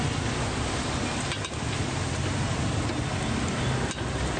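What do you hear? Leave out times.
Eggs sizzling in hot oil in a large steel wok, a steady hiss with a low hum beneath it.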